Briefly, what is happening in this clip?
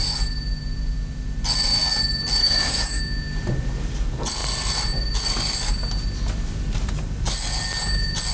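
Rotary desk telephone bell ringing in double rings.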